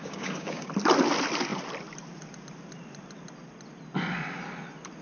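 Water splashing and swirling in two short bursts, about a second in and about four seconds in, as a hooked river carp fights at the surface close to the boat.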